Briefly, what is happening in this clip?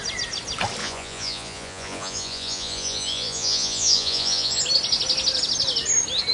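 Songbirds singing.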